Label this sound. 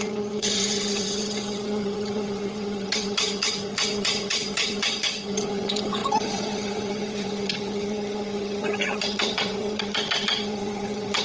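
wood joint tapping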